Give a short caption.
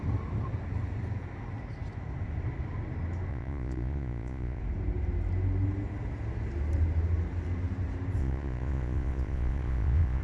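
CAF Urbos 100 tram in motion.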